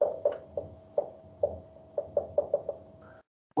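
Dry-erase marker tapping and clicking against a whiteboard while writing out a word: about ten short, sharp taps, irregularly spaced and coming faster in the second half.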